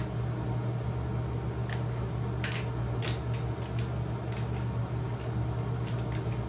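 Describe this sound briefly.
Crinkling and tapping of a powder sachet being shaken out over a mixing bowl: scattered short crackles and clicks, over a steady low hum.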